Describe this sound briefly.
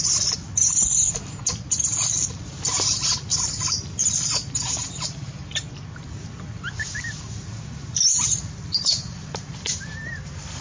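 Baby macaque crying.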